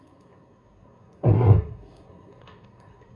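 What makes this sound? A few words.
mouse click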